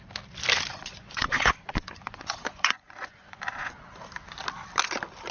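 Close handling noise from the crashed drone's camera: irregular rustling, scraping and sharp knocks as it is picked up and turned over.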